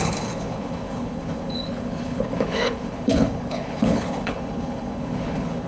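Pan and kitchen utensils knocking and clinking: a few light clinks, then two sharp knocks a little under a second apart about halfway through, as the cooked vegetables are tipped out to drain.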